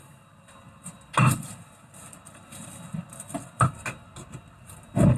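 Metal knocks and clinks as a rusty brake disc is worked loose from a car's front wheel hub by hand: four sharp knocks a second or more apart, with lighter clinks and rattles between.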